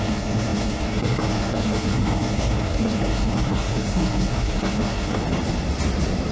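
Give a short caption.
Intermodal freight wagons, container wagons and pocket wagons loaded with semi-trailers, rolling past at close range. Their wheels give a steady rumble on the rails with scattered clacks.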